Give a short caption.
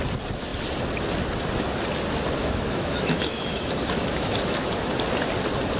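Steady wind noise buffeting the microphone.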